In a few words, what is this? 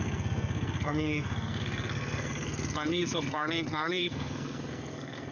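motorcycle engine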